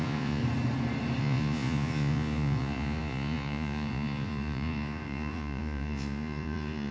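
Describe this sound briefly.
Diesel passenger train running past at a station, its engine rumbling.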